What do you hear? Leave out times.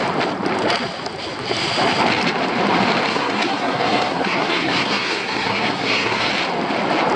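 Wind rushing over the microphone of a camera moving fast downhill on a ski slope, mixed with the hiss and scrape of snow under the rider, swelling and easing in loudness.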